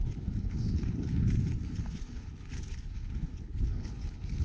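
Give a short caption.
Mountain bike riding down a dry dirt trail: tyres rolling over dirt and leaves, with a constant low rumble of wind on the microphone and frequent sharp rattles and knocks from the bike's chain and frame over bumps.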